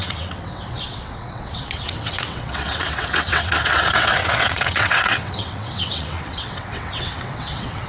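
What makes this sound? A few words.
birds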